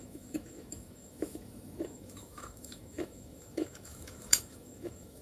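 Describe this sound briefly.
White slate pencils being bitten and chewed.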